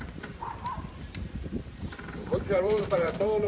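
A low rumble of wind buffeting the microphone, with a few small clicks. A man's voice starts talking about two-thirds of the way in.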